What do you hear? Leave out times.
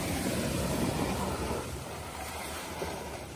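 Toyota Fortuner SUV's engine working hard as it drives through deep mud, with the noise of the tyres in the muck.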